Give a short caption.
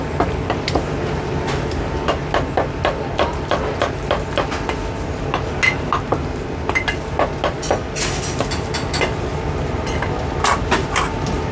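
Cleaver chopping braised beef offal on a thick round wooden chopping block.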